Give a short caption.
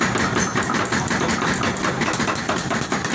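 A 50 kg pneumatic power hammer pounding a red-hot steel hoe blank in rapid, steady blows, drawing out and shaping the hot metal.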